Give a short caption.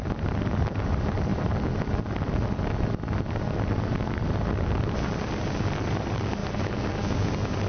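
DJI Phantom 2 quadcopter's four electric motors and propellers humming steadily in flight, heard through the camera on board, with wind rushing over the microphone. The pitch of the hum shifts a little a few times.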